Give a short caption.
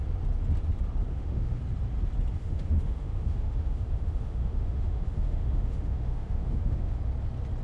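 1984 Daihatsu Hijet 1000 under way, heard from inside the cab: a steady deep engine drone with road noise while driving at an even pace.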